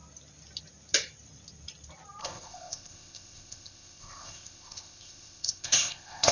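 Cumin seeds spluttering in hot oil in a pan: scattered small pops and ticks, one sharper pop about a second in, and a cluster of louder clicks with a brief burst of noise near the end.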